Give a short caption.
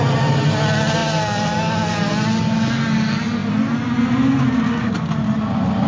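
Engines of several near-stock autocross race cars revving hard, their pitch rising and falling again and again as the cars accelerate, shift and back off.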